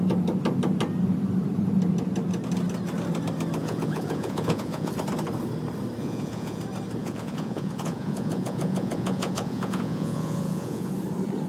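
A motor running steadily with a low hum, with many scattered sharp clicks over it.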